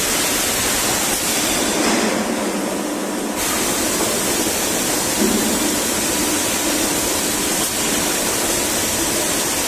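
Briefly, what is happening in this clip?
Running 1250-ton cold chamber die casting machine: a steady hiss over a faint low hum.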